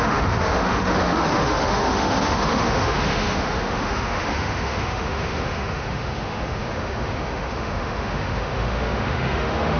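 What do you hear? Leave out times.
City street traffic.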